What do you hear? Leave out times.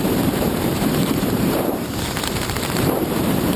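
Wind buffeting a small camera microphone during a parachute canopy descent: a loud, uneven rush of noise that swells and dips in gusts.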